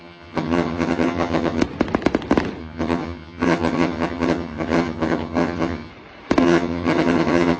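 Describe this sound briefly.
Fireworks display.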